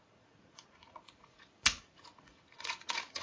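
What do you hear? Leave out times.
Scattered sharp clicks and taps of a precision screwdriver working the small screws of a laptop's CPU heatsink.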